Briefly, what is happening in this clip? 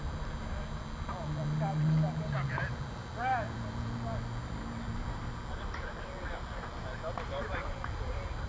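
Distant chatter and calls from players across a softball field.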